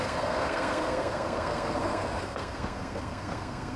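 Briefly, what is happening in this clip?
Skateboard wheels rolling on asphalt.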